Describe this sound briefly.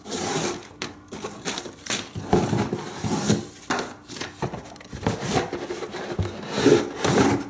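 A cardboard toy box being opened and unpacked: cardboard scraping and flexing, plastic-bagged plastic track pieces crinkling and clattering as they are pulled out, and a paper instruction sheet rustling.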